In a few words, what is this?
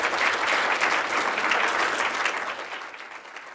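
applause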